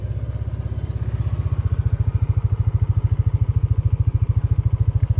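Yamaha NVX 155 scooter's single-cylinder four-stroke engine idling steadily through its stock exhaust, just after a push-button start; a soft, even, rapid exhaust pulse that grows more distinct about one and a half seconds in.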